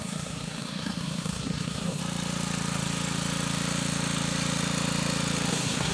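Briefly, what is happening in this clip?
Small petrol engine of a Honda-branded mini power tiller running steadily while its rotary tines churn dry soil.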